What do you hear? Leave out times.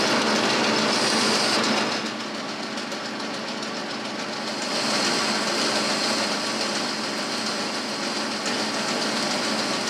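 Boxford lathe running with a boring bar cutting inside a bore in chuck-held work: a steady machine drone with a high whine that comes and goes as cuts start and end.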